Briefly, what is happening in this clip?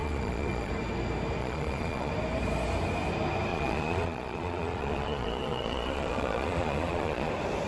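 Washington Metro 3000-series subway train at the platform.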